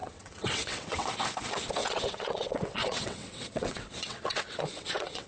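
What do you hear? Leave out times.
Hand wrench working square-head bolts tight on a safe's caster mounts: irregular metallic clicks and clinks of the steel wrench against the bolt heads and caster brackets.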